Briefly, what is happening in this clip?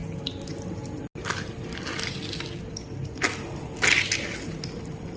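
A galgal (hill lemon) squeezed by hand over a small steel bowl.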